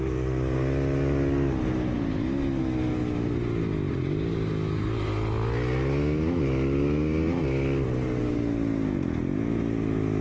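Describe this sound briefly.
KTM 500 EXC-F single-cylinder four-stroke engine with an FMF exhaust, pulling hard through the gears: revs climb steeply and fall back at each shift, with longer falls on engine braking, over and over.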